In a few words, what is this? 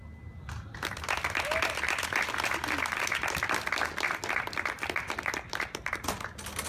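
applause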